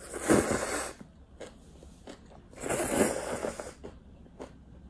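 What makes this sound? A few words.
slurping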